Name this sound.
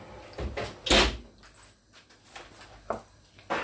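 bowl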